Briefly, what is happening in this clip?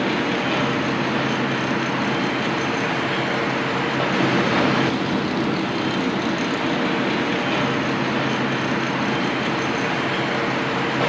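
Steady city ambience.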